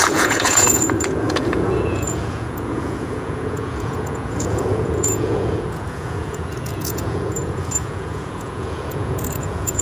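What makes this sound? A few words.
metal fasteners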